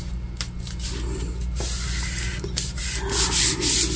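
Hands rubbing freshly glued paper flat onto a cardstock tag: a soft, uneven paper scuffing that grows a little about three seconds in. A steady low hum runs underneath.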